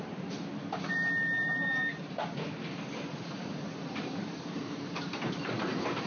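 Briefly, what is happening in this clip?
Bombardier Flexity 2 light-rail tram running along its track, heard from the driver's cab.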